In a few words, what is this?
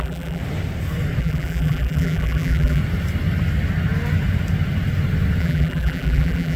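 snowmobile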